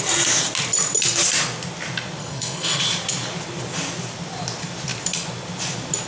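A dog rubbing its face and head over a dryer sheet on a tile floor: rustling and scuffing in bursts, heaviest in the first second and a half, again around three seconds in and near the end, with a few sharp clicks.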